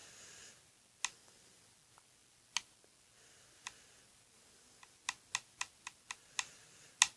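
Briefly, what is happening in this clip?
Sharp clicks of computer keys or buttons being pressed over a faint room hush.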